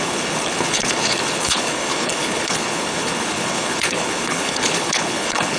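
Sparse, irregular light clicks and ticks, about six in all, from a small folded index-card piece and clear tape being handled and pressed by hand. They sit over a steady faint hiss.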